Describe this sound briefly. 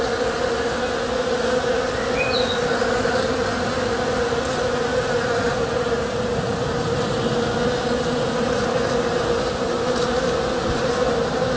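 Many bees buzzing together as they forage on the vine's blossoms: a steady, even drone.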